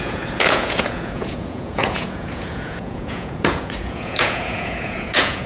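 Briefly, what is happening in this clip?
Scattered taps and clicks at a table with a laptop on it, a dozen or so with pauses between, some ringing briefly.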